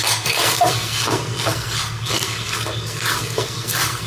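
A silicone spatula stirring and tossing noodles in a metal wok: irregular scrapes and soft knocks against the pan, busiest in the first second and then sparser, over a low steady hum.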